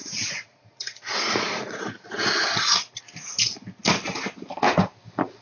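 Cardboard Panini card case being handled and turned: rustling and scraping against the cardboard and its plastic wrap, then a few sharp knocks near the end.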